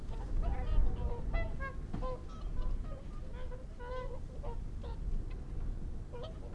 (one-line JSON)
{"title": "Dumfries, UK - whooper swan call soundscape ...", "date": "2022-02-03 17:05:00", "description": "whooper swan call soundscape ... xlr sass to Zoom h5 ... bird calls from ... curlew ... shoveler ... wigeon ... barnacle geese ... mallard ... lapwing ... unattended time edited extended recording ...", "latitude": "54.98", "longitude": "-3.48", "altitude": "8", "timezone": "Europe/London"}